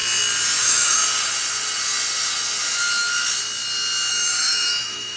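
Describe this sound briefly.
Table saw running and cutting wood.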